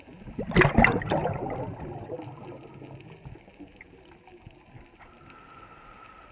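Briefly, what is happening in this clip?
Scuba regulator exhaust.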